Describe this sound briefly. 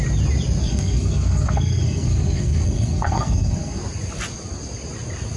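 Steady high-pitched drone of insects.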